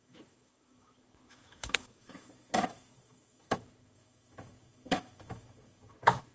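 Sharp plastic clicks of a finger pressing the DirecTV box's buttons, about five firm presses roughly a second apart with lighter taps between, as the box fails to switch on.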